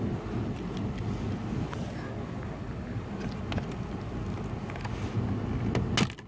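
Plastic fuse box cover under a Toyota RAV4's dashboard being pried at by hand, with small clicks and one sharp snap about five and a half seconds in as its clip lets go, over a steady low hum.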